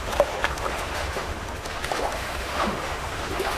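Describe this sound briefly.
Calm sea water lapping and gurgling among shoreline rocks: a steady wash of small waves dotted with little splashes and drips.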